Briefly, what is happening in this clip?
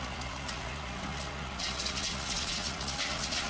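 Kubota L2501 compact tractor's three-cylinder diesel running steadily under load while its rear rotary cutter (brush hog) shreds brush, with a constant rush and crackle of sticks being cut over the engine note.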